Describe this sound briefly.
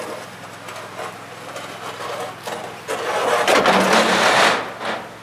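A heavy walk-behind brush hog being rolled across a wooden trailer deck and brought down off the trailer, engine off: a few knocks.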